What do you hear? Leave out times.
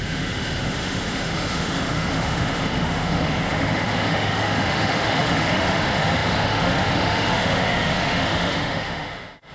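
Case IH 8230 Axial-Flow combine running steadily while harvesting, its engine and threshing machinery making a continuous drone.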